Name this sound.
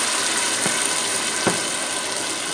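frying food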